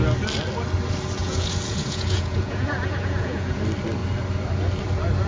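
Indistinct voices of people talking in the background over a steady low hum, with a brief crackling hiss from about a half to two seconds in.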